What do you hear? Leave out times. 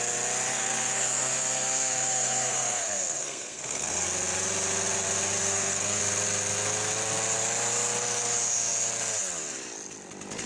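Two-stroke chainsaw cutting into a giant pumpkin. It revs up in a few short bursts.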